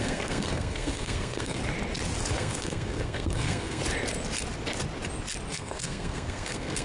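Close handling sounds as chanterelle mushrooms are picked: leaves and moss rustling, with short sharp scrapes and clicks from the mushroom knife cutting stems and its brush cleaning the caps. The clicks come more often in the second half.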